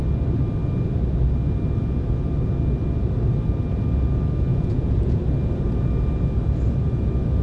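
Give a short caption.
Cabin noise of an Embraer ERJ-195LR jet landing: a loud steady rumble of airflow and engines.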